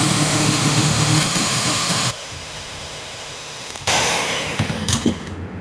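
Electric hand mixer running with a steady whir, its beaters whipping butter, sugar and eggs into a batter; the sound cuts off about two and a half seconds in. A fainter stretch with a couple of small knocks follows near the end.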